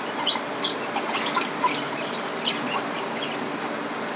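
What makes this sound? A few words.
chirps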